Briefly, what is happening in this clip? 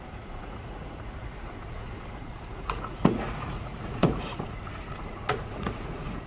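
Water with chicken feet boiling hard in a metal stockpot, a steady bubbling. Over it come sharp clinks of a metal ladle against the pot as the foam is skimmed off.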